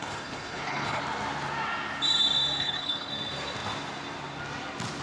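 Referee's whistle blown once: a single high, steady blast of about a second, a little over one and a half seconds in, over background chatter of players and spectators.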